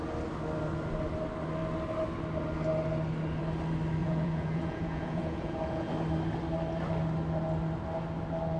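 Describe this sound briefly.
Motor of a small open fishing boat running steadily as it passes, a low drone that slowly fades as the boat moves away.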